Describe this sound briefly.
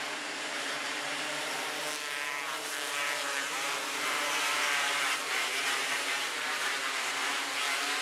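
Several 270cc micro sprint car engines running together on the track.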